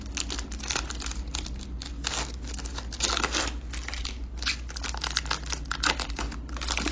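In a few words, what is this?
foil wrapper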